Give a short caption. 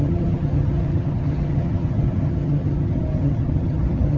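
Car driving at speed on a highway.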